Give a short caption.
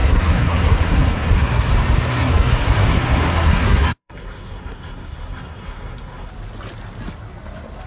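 Motorboat running fast: a loud, steady engine hum under rushing wind and spray.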